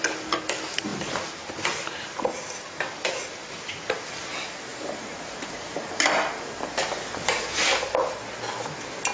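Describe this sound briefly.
Beef and vegetables being stir-fried in sauce in a nonstick frying pan: a wooden spatula and a metal utensil scrape and knock irregularly against the pan, over a sizzle.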